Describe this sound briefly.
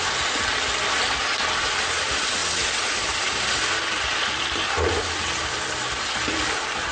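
Mixed vegetables with freshly added shredded cabbage sizzling steadily in a hot non-stick frying pan.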